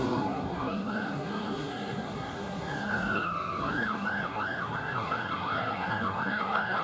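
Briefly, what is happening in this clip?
Fire engine siren on an approaching pump over road traffic.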